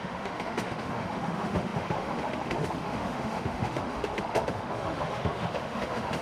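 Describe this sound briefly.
Ride behind a 7.25-inch gauge miniature steam locomotive: steady running noise with wheels clicking over the rail joints.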